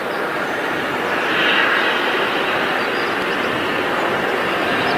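Steady distant mechanical noise of a working harbour, with a harbour crane in operation; it swells briefly about one and a half seconds in, and there is a short knock near the end.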